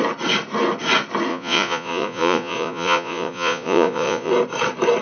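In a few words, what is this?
hand file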